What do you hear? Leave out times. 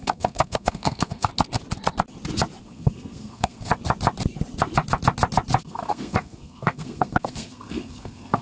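A kitchen knife chopping a large green onion on a wooden cutting board in quick runs of strokes.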